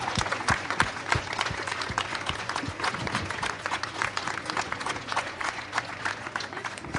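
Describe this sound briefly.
Applause: many people clapping steadily, fairly faint, in response to a prize being announced.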